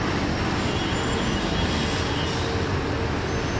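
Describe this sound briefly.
Vehicle and ferry engines running steadily under a constant hum.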